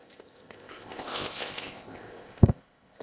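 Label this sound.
foam insulation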